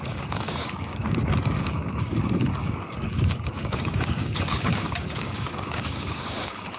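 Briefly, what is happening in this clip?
Mountain bike riding fast down a dry dirt trail covered in dead leaves: steady tyre noise on dirt and leaves with frequent rattles and knocks from the bike over bumps.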